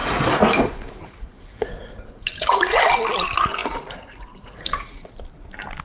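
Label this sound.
water pouring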